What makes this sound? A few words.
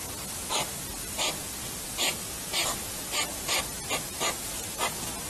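hedgehog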